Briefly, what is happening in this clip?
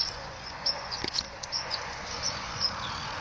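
Outdoor ambience: a steady rushing noise with many short, high chirps scattered through it and a couple of faint clicks.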